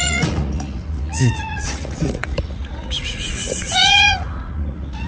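Street cats meowing for food: three meows about half a second each, at the start, about one and a half seconds in, and the loudest about four seconds in.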